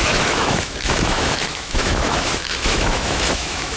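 Soft, irregular thumps and rustling, about half a dozen in a few seconds: people's feet and clothing shifting as they hold a forward-bend stretch.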